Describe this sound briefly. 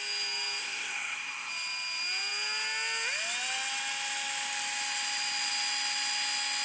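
Cordless drill spinning a dual-action polisher head with a foam pad, running free without touching a surface. Scattered handling clicks come first.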